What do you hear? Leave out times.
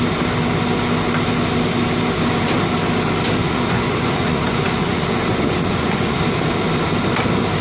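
Asphalt paver's diesel engine running steadily at close range, with a few light knocks.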